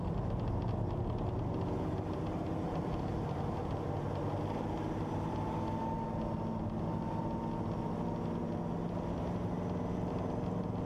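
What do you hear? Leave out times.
Vintage dirt-track race car's engine running hard at racing speed, heard close to its open air cleaner. The engine's pitch rises and falls several times as the throttle is worked through the corners.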